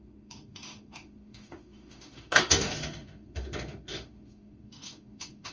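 Small metal clicks and clinks of a tap handle and hand tools being handled on a stainless steel sink as the faucet is put back together. The louder clatter comes about two and a half seconds in, and a few lighter ticks follow.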